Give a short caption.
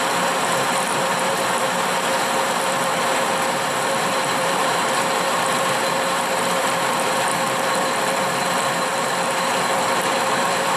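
Monarch engine lathe running steadily under a heavy turning cut on a steel spindle, a constant machine whine over the noise of the cut.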